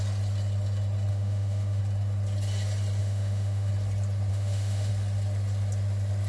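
Hot frying oil sizzling as raw meatballs are dropped into the pan one by one, the sizzle growing stronger about two seconds in. Under it runs a loud, steady low hum.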